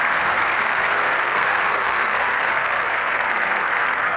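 Large theatre audience applauding, loud and steady, easing slightly near the end.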